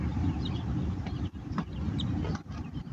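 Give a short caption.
Wind rumbling on the microphone on an open shore.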